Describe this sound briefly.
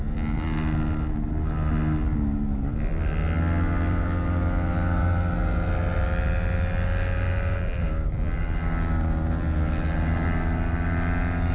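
Yamaha R15 single-cylinder sportbike engine running under way, heard from the bike itself with wind rushing over the microphone.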